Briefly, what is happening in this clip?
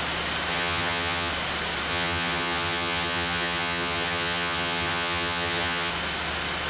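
Cessna 172 in flight heard through the headset intercom.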